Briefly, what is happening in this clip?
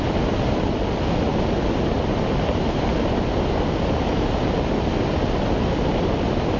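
Steady, loud rush of airflow over a camera mounted on the wing of a Schweizer 2-33 glider in flight.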